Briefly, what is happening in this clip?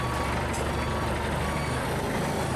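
Forklift engine running steadily under a working load, with a faint beep repeating at an even pace through much of it.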